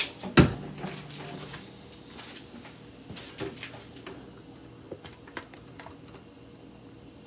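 Handling noise from a camera being adjusted on its mount: a sharp knock about half a second in with a brief low ring after it, then scattered faint taps and clicks.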